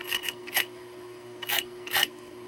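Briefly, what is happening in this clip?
Suit-jacket fabric rustling and scraping in short bursts as it is handled and shifted under an industrial sewing machine, with a few sharp clicks, over a faint steady hum.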